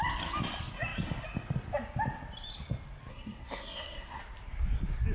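Dull hoofbeats of a horse cantering on arena sand, thickest in the first second or so, with short high pitched calls scattered over them.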